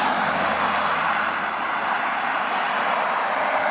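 Steady rushing rumble of a freight train's cars rolling past on the rails, easing off slightly toward the end.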